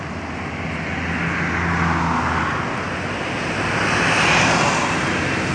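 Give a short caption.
Road traffic.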